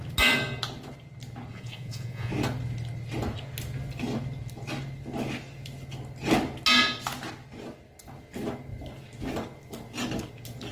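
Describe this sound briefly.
A metal spoon stirs a thick spinach curry in an aluminium kadai, knocking and scraping against the pan in irregular strokes.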